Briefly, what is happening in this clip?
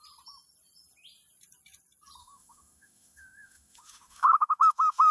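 Zebra doves (perkutut) cooing.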